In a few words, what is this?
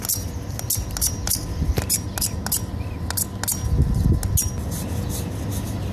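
scraping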